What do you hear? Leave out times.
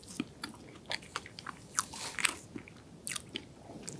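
Close-miked eating of soft chocolate and strawberry layer cake: wet chewing and lip smacking, with many sharp irregular clicks, some from the fork tapping the plate.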